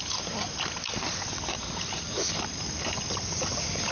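Close-miked eating sounds: chewing and lip-smacking as people eat spicy smashed fried chicken and rice by hand, a scatter of short wet clicks and smacks, with a puff of breath against the chilli heat.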